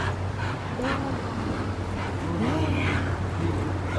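A Rottweiler playing tug on a toy, giving a few short, rising-and-falling vocal sounds, over a steady low hum.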